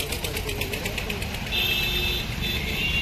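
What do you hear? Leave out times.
Road traffic heard from a moving vehicle: a steady engine and road rumble.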